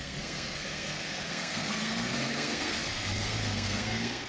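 4x4 off-road vehicle's engine revving under load as it climbs a muddy dirt track and passes close, its pitch rising in steps over a steady hiss; the sound cuts off near the end.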